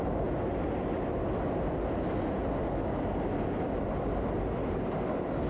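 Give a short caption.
R188 subway train on the 7 line running through the station: a steady, loud rumble and rush of steel wheels on the rails.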